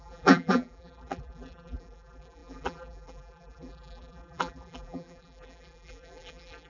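Metal utensils clinking against metal cookware: two sharp knocks about half a second in, then scattered lighter clinks as a ladle stirs a pot.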